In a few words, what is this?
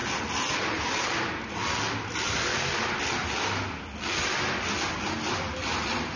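monster truck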